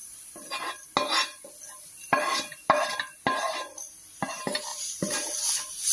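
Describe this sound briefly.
Cooked onion and tomato being scraped from a non-stick pan into a stainless steel mixer-grinder jar: a run of short scrapes and metal clinks against the pan and jar.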